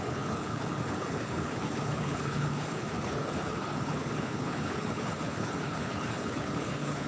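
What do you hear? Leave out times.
Banana washing machine running: a steady mix of churning, foaming water and motor hum, with a constant whine over it.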